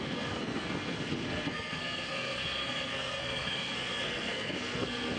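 Large car ferry's engines and propellers working close by: a loud, steady mechanical drone with a faint hum tone in it over the rush of churning propeller wash.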